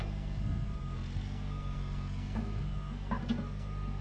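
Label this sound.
mini excavator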